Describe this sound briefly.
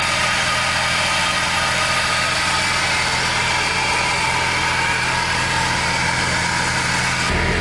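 Vehicle engines idling steadily.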